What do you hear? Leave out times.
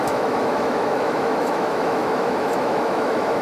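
Steady rushing cabin noise of an FDA Embraer regional jet climbing out after takeoff.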